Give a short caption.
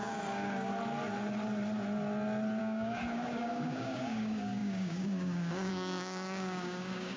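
Rallycross cars, among them a Renault Clio and a Peugeot 206, racing through corners one after another. Their engines rev hard, the pitch climbing and dropping again and again with throttle lifts and gear changes.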